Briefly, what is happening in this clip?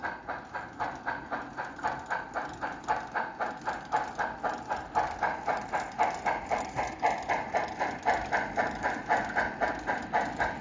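HO-scale model of a Duluth, Missabe & Iron Range 2-8-8-4 Yellowstone articulated steam locomotive running past with a train of ore cars.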